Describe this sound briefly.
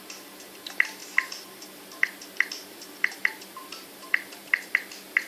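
Smartphone keyboard clicks as thumbs type a search on the screen.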